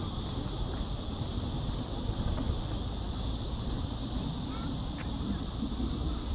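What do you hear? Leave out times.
Steady outdoor park ambience.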